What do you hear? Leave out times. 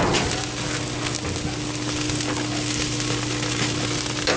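Steaks sizzling on a hot grill: a steady hiss dotted with small crackles and pops, over a faint steady hum.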